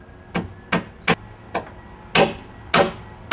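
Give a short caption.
Hammer driving nails through a wooden 2x4 sill plate into the studs of a wall frame.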